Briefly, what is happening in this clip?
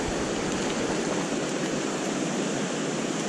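Steady rush of a fast-flowing river running over rocks and rapids.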